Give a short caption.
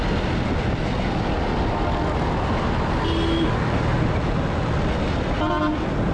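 Steady wind and engine noise of a motorbike riding along a highway among traffic.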